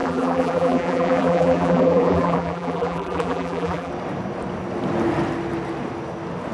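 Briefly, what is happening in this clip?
A motor engine humming steadily.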